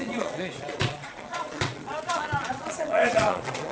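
Live sound of an amateur football match: players shouting calls to one another on the pitch, with a few sharp thuds of the ball being kicked.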